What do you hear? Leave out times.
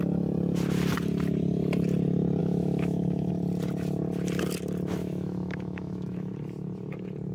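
An engine running steadily at a constant pitch, with short scrapes and clicks of gravel and fishing line being handled around a hooked turtle.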